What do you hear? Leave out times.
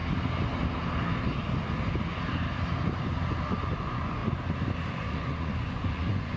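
Airbus A321 jet engines at takeoff power through the takeoff roll and lift-off.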